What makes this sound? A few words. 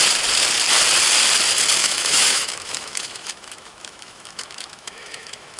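space blanket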